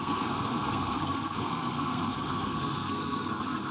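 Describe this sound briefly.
Tractor's diesel engine running steadily at constant speed while cutting wheat with a reaper, with a steady high hum over the engine noise.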